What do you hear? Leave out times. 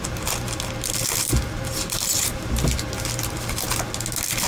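Foil trading card pack wrappers crinkling and trading cards being handled and shuffled, in irregular rustles with small clicks.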